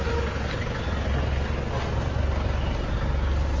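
A Ford Everest's 2.5-litre turbodiesel engine idling: a steady low rumble.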